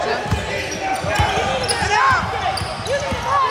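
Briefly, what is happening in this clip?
Many voices talking and calling at once across a large, echoing gym, with a basketball bouncing on the hardwood court.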